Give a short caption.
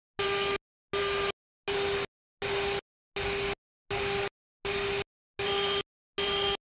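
Metal CNC engraving machine's spindle cutting a metal plate: a steady hiss with a low hum.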